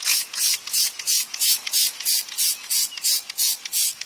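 A trigger spray bottle of Mothers foaming wheel and tire cleaner being pumped rapidly: a steady run of short sprays, about three a second, onto a tire and wheel.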